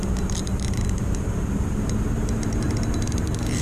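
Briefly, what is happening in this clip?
Fishing reel clicking in short irregular runs while a big fish is being played, over a low steady hum.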